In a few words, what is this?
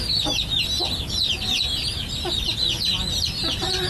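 chickens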